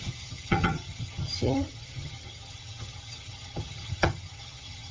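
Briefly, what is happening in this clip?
Onion and sausages sizzling in a frying pan while being stirred with a utensil, with frequent knocks and scrapes against the pan.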